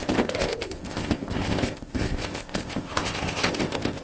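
Many ewe lambs' hooves clattering in a rapid, dense patter on a livestock trailer's floor and ramp as the flock runs off.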